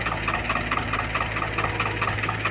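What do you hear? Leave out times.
Diesel engines idling with an even, rhythmic knock: a farm tractor close by and a crawler excavator at work.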